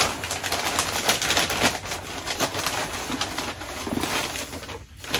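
Packing paper rustling and crinkling as it is handled and pulled out of a shipping box, in a dense crackle that eases off near the end.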